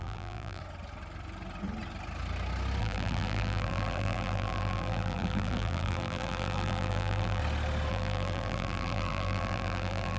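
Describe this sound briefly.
New Holland 3032 tractor's diesel engine running under heavy load as it pulls a nine-tine cultivator through wet soil, with the wheels slipping.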